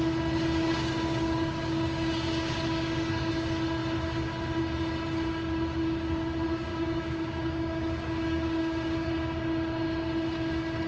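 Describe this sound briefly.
Long, heavy freight train rolling past on a curve, the cars giving a steady high-pitched squeal throughout. Under it.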